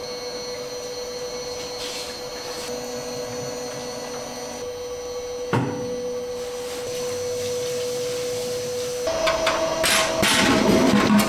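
A steady machine hum with a single sharp knock about five and a half seconds in, then a burst of clattering knocks and clicks near the end.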